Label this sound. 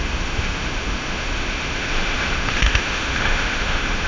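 ambient noise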